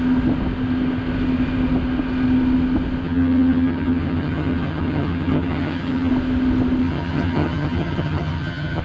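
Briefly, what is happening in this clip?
Motorcycle engine running at a steady road speed, with wind noise on the microphone.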